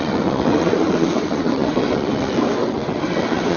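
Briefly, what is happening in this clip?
Freight cars of a long mixed manifest freight train rolling steadily past: a continuous loud rush of wheel-on-rail noise.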